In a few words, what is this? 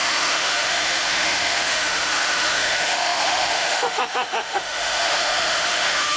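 hair dryer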